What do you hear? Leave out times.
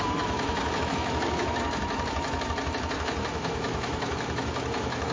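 Sailmaster 366-76-12 heavy-duty industrial zigzag sewing machine stitching a sail reinforcement, its needle and shuttle going in a steady, even rhythm.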